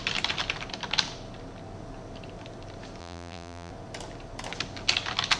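Typing on a computer keyboard: a quick run of keystrokes, a pause of about three seconds, then steady typing again.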